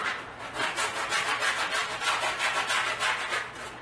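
Stiff paintbrush scrubbing acrylic paint onto a stretched canvas in quick back-and-forth strokes, about five a second, the bristles rasping on the weave.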